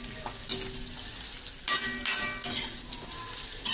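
Slivered almonds sizzling in hot ghee in an iron kadhai, stirred with a metal ladle that scrapes across the pan in repeated strokes.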